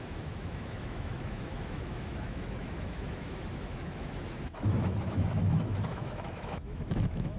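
Steady rushing noise of a fast, muddy floodwater torrent. About four and a half seconds in it changes abruptly to louder, gusting storm noise with low rumbles, from a typhoon's wind and rain.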